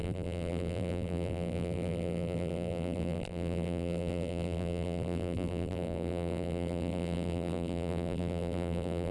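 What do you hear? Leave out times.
Sportbike engine running steadily under way, its pitch drifting slightly as the revs change, with wind rushing over the bike-mounted camera's microphone.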